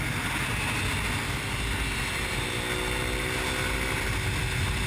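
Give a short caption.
Suzuki SV650's V-twin engine under way at track speed, heard from the rider's seat under a steady rush of wind.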